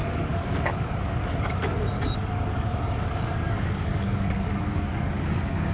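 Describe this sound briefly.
A vehicle engine idling steadily, a low even hum.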